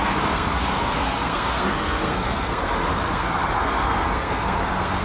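Steady rumble of distant road traffic mixed with wind noise on the microphone, and a low thump right at the end.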